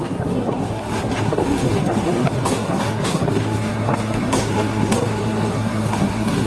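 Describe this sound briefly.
Pakistan Railways passenger coaches passing close by, their wheels clacking over the rail joints.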